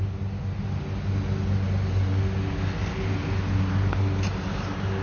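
Steady low mechanical drone of a running motor, with a couple of faint ticks about three and a half seconds in.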